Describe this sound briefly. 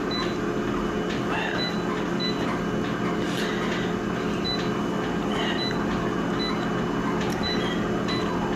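Multifunction copier humming steadily, with short high beeps and faint taps as its touchscreen control panel is pressed.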